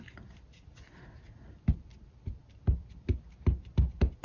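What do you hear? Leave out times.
Ink pad being handled on a craft desk.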